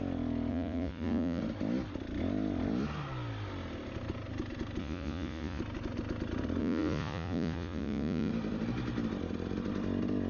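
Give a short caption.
300cc two-stroke enduro motorcycle engine revving up and falling back again and again, the throttle worked hard in short bursts as the bike picks its way over rocks, with some clatter from the bike.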